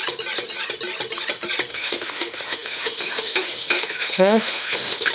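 Wire whisk beating eggs and vanilla in a stainless steel mixing bowl, the wires clinking quickly and steadily against the metal sides as the mixture turns frothy.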